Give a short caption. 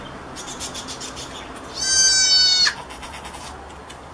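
Newborn goat kid bleating.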